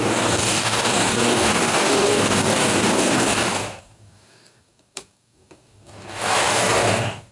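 Model train locomotive running fast on its track, its small electric motor giving a steady buzzing hum. It cuts out about three and a half seconds in, runs again briefly after a pause, and starts once more near the end.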